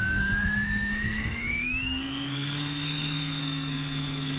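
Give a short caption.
Electric ducted fan of a 3D-printed model turboshaft spooling up.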